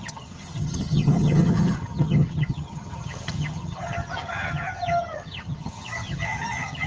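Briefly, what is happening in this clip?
Young Oryol chickens clucking and calling.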